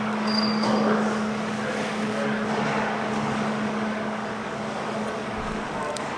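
Steady mechanical hiss and low hum of workshop background machinery, such as a ventilation fan. The hum drops out shortly before the end.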